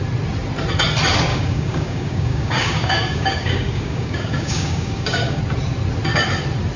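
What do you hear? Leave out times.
Ceramic bowls and dishes clinking now and then as they are handled and unpacked, with plastic bags rustling, over a steady low hum.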